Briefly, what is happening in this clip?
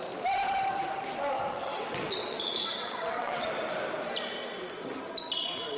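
A basketball dribbled on a hardwood gym floor during play, with players' voices and shouts carrying through the reverberant hall.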